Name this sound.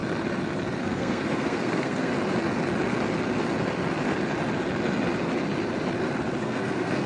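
gas burner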